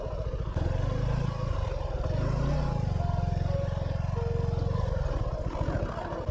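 Motorcycle engine running while riding, with a low pulsing exhaust note that rises and falls briefly about three seconds in.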